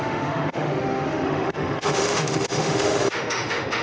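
Shielded metal arc (stick) welding with an Eagle 606 hardfacing electrode: the arc crackles and hisses steadily, changing sharply about halfway through to a brighter hiss, then thinning out near the end.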